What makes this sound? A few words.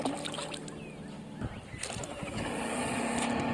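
outboard motor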